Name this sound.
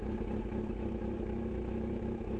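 motorcycle exhaust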